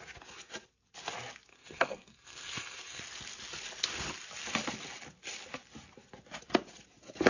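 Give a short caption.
Cardboard product boxes being opened and kraft packing paper crinkled and torn as it is unwrapped, with irregular clicks and light knocks from the items being handled and set down.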